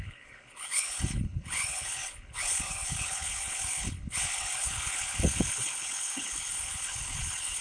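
Electric drill starting in three short bursts, rising in pitch each time it spins up, then running steadily, with dull thumps underneath, the loudest about five seconds in.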